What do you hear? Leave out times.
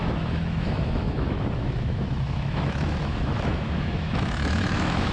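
Yamaha Raptor 700R's single-cylinder four-stroke engine, fitted with an aftermarket Monster exhaust, running loudly under throttle while the quad is ridden.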